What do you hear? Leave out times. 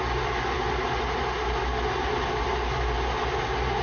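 A machine running steadily: an unchanging hum with a low rumble underneath.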